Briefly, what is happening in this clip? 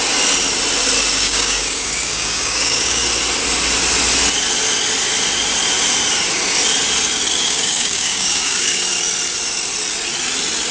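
Electric motors and gears of radio-controlled model cars whining at high pitch, rising and falling again and again as the cars speed up and slow down, with tyre noise on bare concrete.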